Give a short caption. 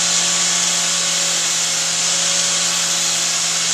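A machine running steadily: a constant motor hum with a hiss over it, unchanging throughout.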